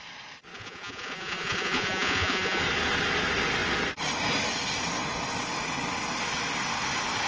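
Gas torch flame hissing steadily against a cast iron anvil, preheating it so the hardfacing weld won't crack. The hiss gets louder about a second in and drops out briefly twice.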